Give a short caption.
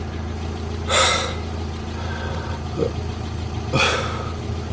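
Steady low hum of a car cabin.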